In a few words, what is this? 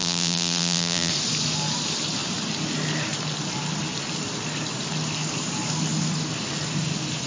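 running water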